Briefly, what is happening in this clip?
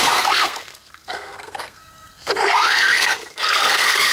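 Electric RC 6x6 mud truck's brushless motor and geartrain whining, rising and falling in pitch with the throttle, over tires grinding in dirt and mud.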